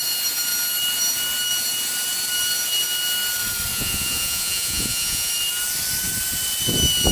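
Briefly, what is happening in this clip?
Electric plunge router running at speed with a steady high whine while its bit cuts away the background of a carved pattern in a wooden panel.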